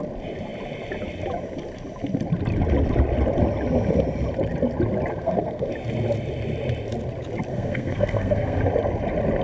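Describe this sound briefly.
A scuba diver breathing through a regulator, heard underwater by the camera.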